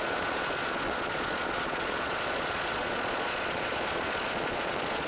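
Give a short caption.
Onboard audio from an Easy Glider RC plane in flight: a loud, steady rushing hiss of air over the airframe and microphone.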